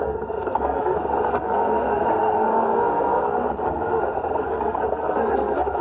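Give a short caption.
Side-by-side UTV's engine and drivetrain running under way on a dirt trail, heard from the cab. The engine note falls and rises with the throttle as the machine slows and speeds back up.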